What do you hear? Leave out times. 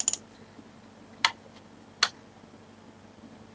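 Computer mouse clicking in a quiet room.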